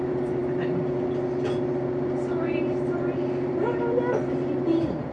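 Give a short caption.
A steady low drone, made of several level tones, under faint background voices.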